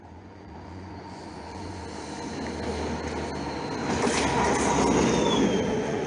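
Yellow infrastructure diesel locomotive approaching and passing, its engine drone building to a peak about four and a half seconds in and then fading. A thin high wheel squeal falls in pitch as it goes by.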